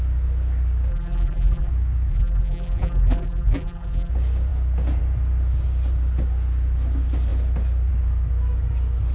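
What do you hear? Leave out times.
An engine running steadily at a constant speed, a low drone, with scattered light clicks and knocks over it.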